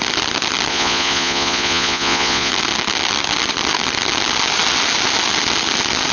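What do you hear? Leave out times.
Pyrotrade PGE406-2 Mega-Fan fountain-battery firework burning, a loud rushing hiss of spraying sparks laced with dense crackling.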